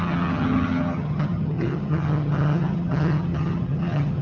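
Quad bike engine held at high revs on a steep uphill climb, then about a second in the revs start rising and falling over and over in quick swings as the throttle is worked.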